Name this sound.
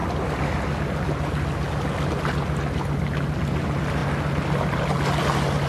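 ship engine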